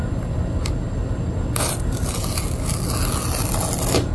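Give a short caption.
Paper tear-strip seal on an iPhone box being pulled off by its pull tab.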